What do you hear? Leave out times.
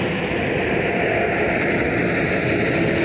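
Regional electric multiple unit running past on the station track with a steady rumble and motor hum, fading as it pulls away.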